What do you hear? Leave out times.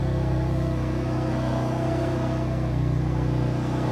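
BMW M2's turbocharged straight-six engine starting from the push button, heard from inside the cabin.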